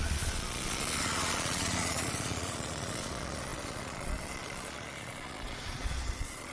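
A motor vehicle driving past, its engine loudest about one and a half seconds in and then slowly fading away.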